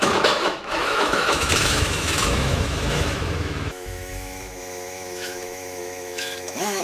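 Honda Today scooter's 49cc four-stroke single-cylinder engine being started: it catches and runs loud and fast for about four seconds, then settles into a steady idle, with a short rise and fall in pitch, before stopping near the end.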